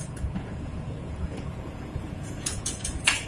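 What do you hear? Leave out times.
Light clicks and taps as chunks of onion and capsicum are put by hand into a bowl of paneer marinade.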